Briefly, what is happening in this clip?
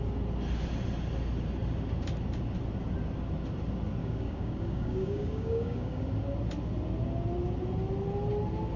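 Tokyu 8500 series electric train heard from inside the front car.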